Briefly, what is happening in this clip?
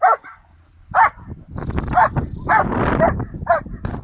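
Rottweiler barking repeatedly at the helper in the blind during protection training, as in a bark-and-hold.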